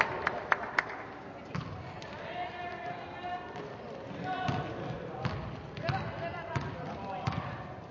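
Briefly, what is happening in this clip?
A basketball bouncing on a hardwood gym floor during play.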